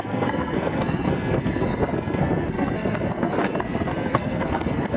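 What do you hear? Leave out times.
Aircraft engines running, a steady rumble and rush.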